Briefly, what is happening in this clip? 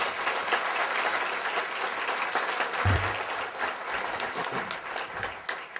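Audience applauding.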